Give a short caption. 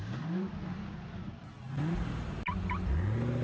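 Car engine revving up in three rising pulls, the pitch climbing each time, starting and cutting off abruptly.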